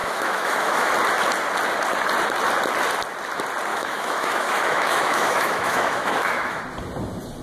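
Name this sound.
applause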